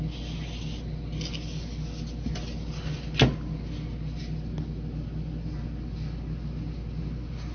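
Steady low hum with light handling rustles, and one sharp tap a little over three seconds in.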